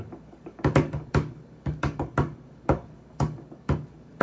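A steady beat of sharp taps or snaps, about two a second, starting about a second in.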